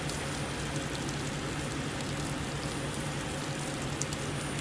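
Steady low drone with a constant hiss from idling truck engines.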